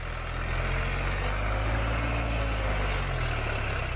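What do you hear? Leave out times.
Deutz-Fahr Agromaxx 4050E tractor's three-cylinder diesel engine running hard under load as the tractor rears up on its rear wheels, pulling a nine-tine cultivator. Its pitch rises and falls several times.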